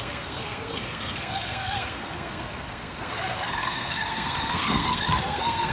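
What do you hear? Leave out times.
Redcat Gen8 V2 RC crawler's electric motor and geared drivetrain whining as it crawls up a steep dirt side hill.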